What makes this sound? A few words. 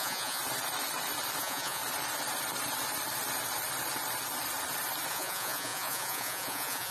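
sizzling water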